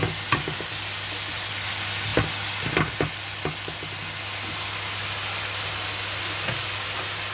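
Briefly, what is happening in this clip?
Vegetables and pork sizzling in a nonstick wok while a spatula stirs them, with scattered knocks and scrapes of the spatula against the pan.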